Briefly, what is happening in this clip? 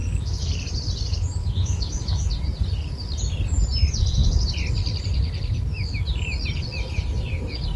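Several small songbirds chirping and singing faintly, many quick sliding notes with two rapid trills, over a steady low rumble.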